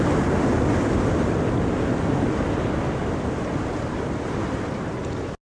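Steady rushing water noise of underwater ambience, without distinct tones, that cuts off suddenly shortly before the end.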